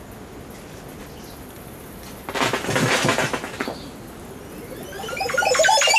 Telaya, Veracruz, Mexico - Montezuma oropendola bird call
Montezuma Oropendola (Psarocolius montezuma)singing in a tree, in the middle of a banana field. Recorded close to the village of Paso de Telaya in the state of Veracruz.
ORTF microphone setup, Schoeps CCM4 x 2 in a Cinela windscreen
Sound Devices MixPre
Sound Ref: MX-200402-03
GPS: 20.156221, -96.873653
Recorded during a residency at Casa Proal